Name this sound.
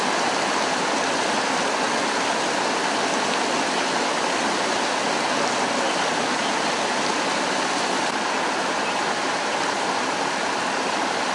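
floodwater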